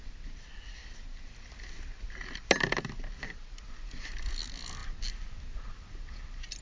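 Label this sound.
metal chain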